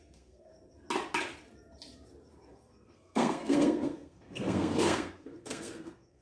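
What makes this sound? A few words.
kitchen utensils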